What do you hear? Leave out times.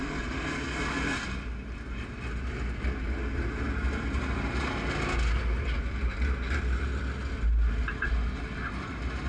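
Dirt late model race cars running hot laps, their V8 engines revving as they come past close by several times over a continuous rumble of cars elsewhere on the track.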